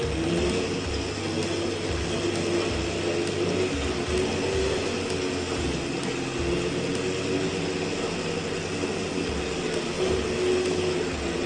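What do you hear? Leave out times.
Electric Crazy Cart go-kart driving under its own steering: a steady motor whine whose pitch wavers slightly, with short, irregular lower whirs underneath.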